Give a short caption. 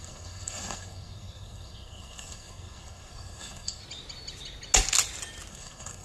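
Axe chopping a notch into the trunk of a standing pine tree.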